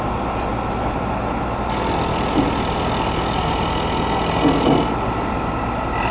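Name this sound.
milling machine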